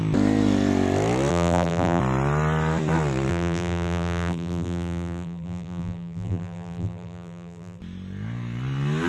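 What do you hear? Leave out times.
YCF SP1 150 pit bike's single-cylinder four-stroke engine, running on a newly fitted Keihin PE28 carburettor, revving up and dropping back over and over as it is ridden.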